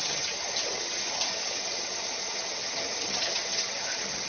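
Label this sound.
shower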